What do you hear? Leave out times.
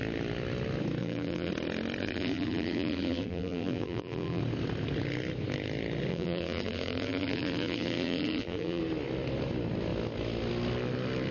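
Yamaha YZ450F's single-cylinder four-stroke engine heard on board at racing speed, revving up through the gears and dropping back into corners, over and over.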